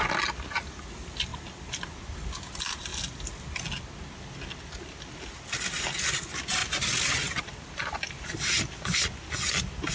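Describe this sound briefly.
Hand rummaging in a paperboard fries carton: scattered rustles and small scraping clicks as fries are picked out.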